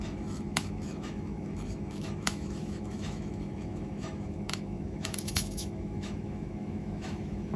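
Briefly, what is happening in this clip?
Honey trickling in a thin stream into a copper saucepan, barely audible over a steady low room hum.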